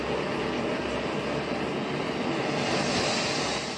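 Portable gas camping stove burner running steadily at full flame, with a constant hiss and rumble, heating a small metal cup of water.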